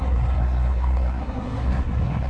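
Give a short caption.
Cab interior of a moving MAN TGX 440 truck: the steady drone of its six-cylinder diesel engine mixed with road noise.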